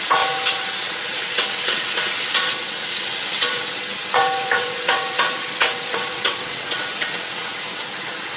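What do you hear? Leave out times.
Minced pork and courgette sizzling in a wok with a steady hiss, stirred with a spatula that knocks against the pan several times, each knock leaving a brief metallic ring.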